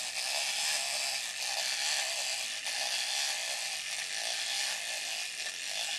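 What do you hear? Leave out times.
Wind-up plastic walking toy figure's clockwork motor whirring with rapid ratcheting clicks as it walks across a wooden floor. The clicking grows uneven as the spring runs down.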